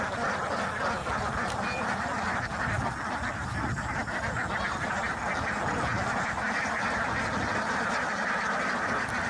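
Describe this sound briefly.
A large flock of domestic ducks quacking all at once: hundreds of overlapping quacks merge into a dense, continuous chorus.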